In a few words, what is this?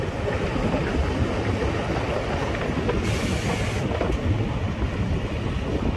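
heavy machinery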